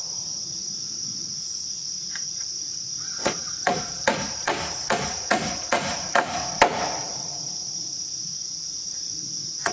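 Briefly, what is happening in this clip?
Claw hammer driving nails through a steel hurricane strap into a wooden rafter.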